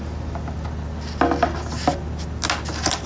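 Paper pages of a hardcover picture book being handled and turned: quiet at first, then soft paper rustles from about halfway and a series of short crisp ticks near the end, over a low steady hum.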